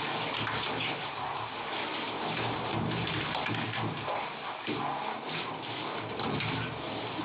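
Hand-held shower head spraying water onto the bottom of a bathtub: a steady hiss of falling water, with a few sharp knocks or splashes now and then.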